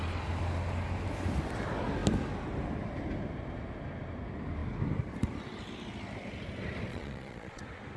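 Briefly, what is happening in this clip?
Road traffic passing along a street: a steady rush of vehicle noise that swells and fades as each one goes by, with a few short knocks.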